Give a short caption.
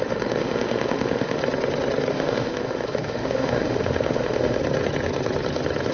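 Brother Luminaire embroidery machine stitching out a design.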